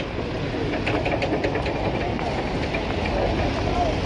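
Busy street noise: a steady rumble of traffic and crowd, with a few faint scattered clicks and rattles.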